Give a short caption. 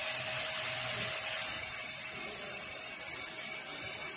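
High-speed dental air-turbine handpiece whining at a steady high pitch as its inverted cone bur cuts through the proximal contact of a typodont tooth.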